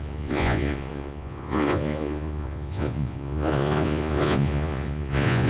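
Monster truck engine revving in three swells over a steady low drone.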